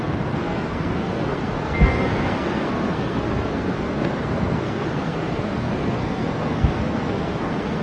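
Waterfall rushing steadily, an even hiss of falling water. A soft thump comes about two seconds in, and a fainter one near the end.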